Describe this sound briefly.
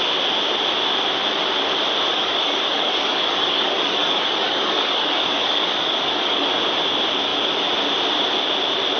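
Vertical wind tunnel running, its fans driving a steady, loud rush of air up through the flight chamber, with a constant high-pitched hiss over it.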